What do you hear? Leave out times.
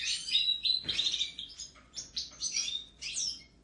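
Caged European goldfinches, Siberian and parva races, singing together with a Raza Española canary: a dense, continuous twittering of rapid high chirps and trills.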